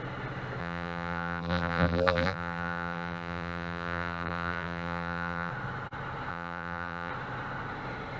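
Steady drone of a light single-engine airplane's piston engine and propeller, heard inside the cockpit, with a brief louder burst of noise about one and a half seconds in.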